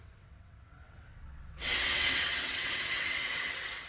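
A low hum, then about two seconds in a sudden loud, steady hiss of air that lasts about two seconds and drops away at the end.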